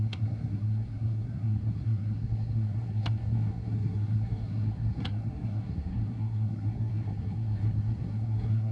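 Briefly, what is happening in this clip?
Steady low engine rumble heard from inside a bus cabin while riding a cable ferry, with a few faint light clicks.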